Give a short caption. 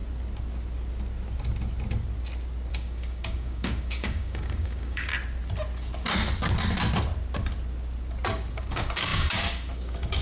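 Scattered clicks and taps of a screwdriver working screws out of a 3D-printed plastic clock frame.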